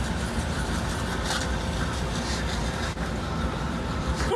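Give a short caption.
A steady low hum.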